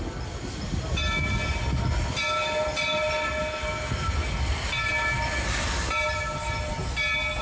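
Walt Disney World Railroad steam locomotive's whistle blowing a series of about five blasts with short breaks between them, starting about half a second in, over the low rumble of the train.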